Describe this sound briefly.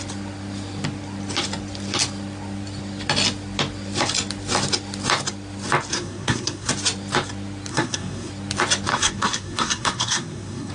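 Chef's knife chopping kiwi fruit on a plastic cutting board.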